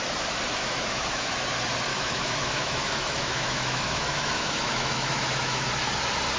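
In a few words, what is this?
waterfall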